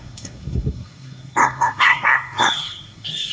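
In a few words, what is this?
dog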